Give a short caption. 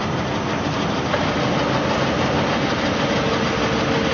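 Mecof 40C radial drill's arm-elevating motor running, driving the arm upward along the column.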